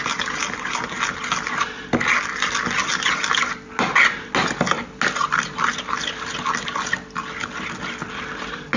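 Metal spoon stirring a thick, porridge-like paste in a bowl, scraping against the bowl with a few sharper clinks along the way.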